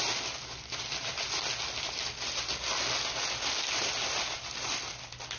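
Tissue paper crinkling and rustling in irregular spurts as a gift package is unwrapped by hand.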